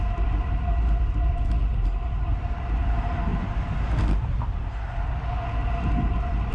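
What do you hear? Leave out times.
Wind rushing over a handlebar-mounted action camera and tyre rumble from a road bike on Roval Rapide CLX50 carbon wheels riding at about 33 km/h, with a steady whirring tone through it. A few sharp ticks from bumps in the road surface.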